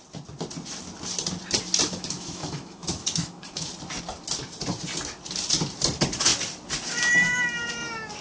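Paws and claws of a Cornish Rex cat and a Russian Toy dog clicking and scrabbling on a laminate floor as they play, with one meow of about a second near the end, falling slightly in pitch.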